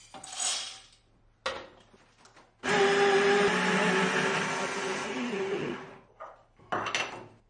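Baratza Sette burr coffee grinder grinding a 16 g espresso dose: a loud, steady whir that starts abruptly about two and a half seconds in, lasts about three seconds and winds down. A few short clinks and rattles come before it, and one short knock comes near the end.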